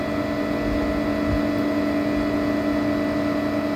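Steady electrical hum with a few fixed tones.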